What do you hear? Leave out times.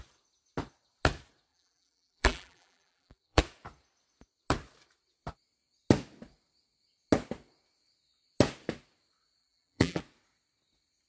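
A flat wooden board slapped down again and again onto damp packed earth, tamping the mud floor flat.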